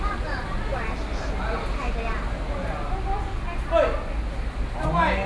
Rainy Day, Sitting in front of a convenience store, Out of people in the temple and from, Sound convenience store advertising content, Binaural recordings, Zoom H4n+ Soundman OKM II
Yilan County, Taiwan, 7 November 2013, 11:49